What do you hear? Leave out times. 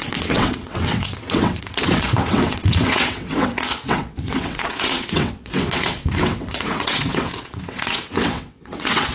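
Crunchy bead-studded slime being squeezed and kneaded by hand, giving dense crackling and crunching.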